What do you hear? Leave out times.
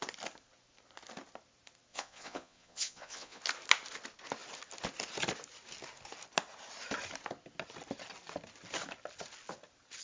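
Packaging being opened by hand on a mailed package.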